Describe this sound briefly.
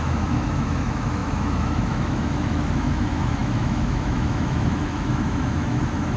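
Train in motion: a steady low rumble and hum without a break.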